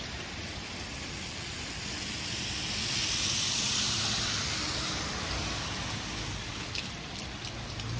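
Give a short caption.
Street traffic ambience on wet pavement: a steady hiss of tyres on the wet road.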